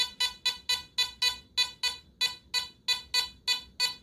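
Metal detector (Teknetics Omega 8500) giving its high-pitched target tone in quick, even beeps, about four a second, as a quarter is passed over the coil in an air test.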